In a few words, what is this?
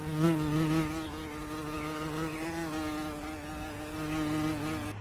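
insect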